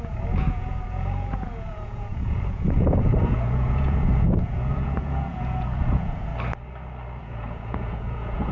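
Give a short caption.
JCB 3DX backhoe loader's diesel engine running steadily as the machine drives over loose levelled soil.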